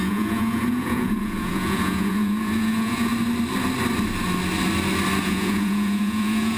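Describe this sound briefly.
Citroën Saxo VTS rally car's four-cylinder engine, heard onboard.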